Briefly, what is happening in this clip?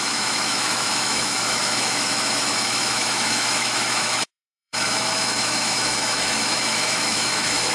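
Milling machine with an end mill cutting through a brass padlock body: the spindle motor running steadily with a steady high whine under the noise of the cut.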